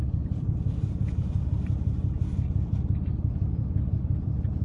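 A car's engine idling steadily, heard from inside the cabin as a low, even hum. A few faint clicks sit on top of it.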